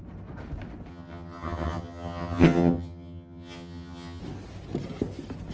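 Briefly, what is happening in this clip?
Cardboard box and styrofoam packing being handled as a boxed model is unpacked: sliding and rubbing.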